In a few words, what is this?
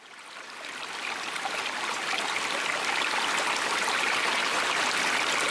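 noise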